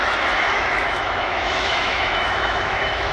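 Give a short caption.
Airbus A330-743L Beluga XL taxiing on its two Rolls-Royce Trent 700 turbofans: a steady jet rush and whine with a high fan tone.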